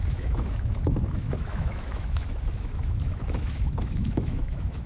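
Wind buffeting the microphone in a heavy, constant low rumble, with water splashing irregularly as a kayak paddle dips and pulls through choppy sea.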